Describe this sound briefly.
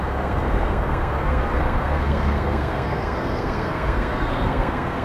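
Steady outdoor city ambience: a low rumble of distant traffic.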